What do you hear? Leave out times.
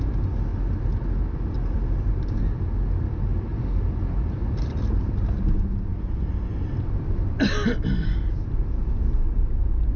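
Mercury Mountaineer SUV driving, heard from inside the cabin: a steady low engine and road rumble with small scattered rattles.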